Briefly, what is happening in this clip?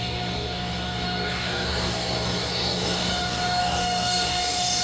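Table saw running with a steady motor hum and blade whine.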